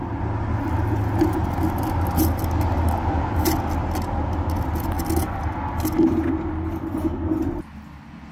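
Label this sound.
chipmunk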